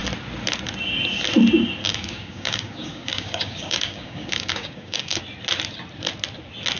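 Raw basmati rice being chewed: a string of sharp, irregular crunches, a few a second. A brief low sound about one and a half seconds in is the loudest moment.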